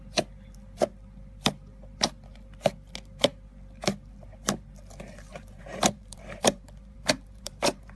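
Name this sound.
slime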